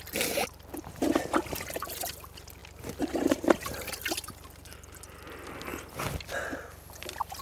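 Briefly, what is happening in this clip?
Water scooped by hand from a wooden bucket, splashing and dribbling back into it, between short, heavy breaths at irregular intervals.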